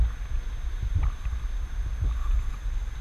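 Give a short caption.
Wind rumbling on a helmet-mounted action camera's microphone, with scattered light clicks and knocks from a plastic water bottle being handled on a bicycle.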